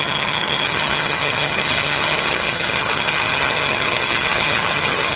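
A steady, low engine hum from a running vehicle.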